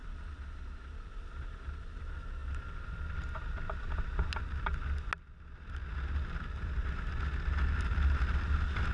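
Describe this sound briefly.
Wind rushing over a camera microphone on a Suzuki Burgman 650 maxi-scooter riding at speed, over the low rumble of the scooter and its tyres hissing on a wet road.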